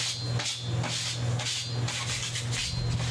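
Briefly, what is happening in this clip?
Sandpaper being rubbed and brushed clean of dust from sanding a guitar nut.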